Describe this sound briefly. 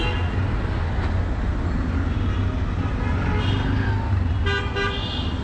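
Dense street traffic: vehicle engines running with a steady low drone, and short horn toots sounding several times.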